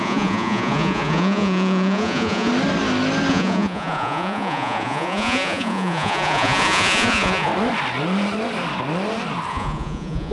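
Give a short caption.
Twin-turbo V10 engine of a Dodge Viper drift car revving up and down hard through a drift run, with tyres skidding.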